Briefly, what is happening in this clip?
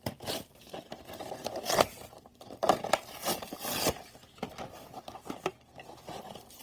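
Cardboard toy box and its packaging being opened and handled: irregular crinkling, scraping and tearing with scattered sharp clicks, as the toy engine is worked out of the box.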